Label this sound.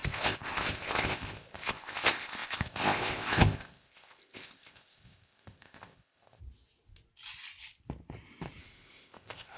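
bubble wrap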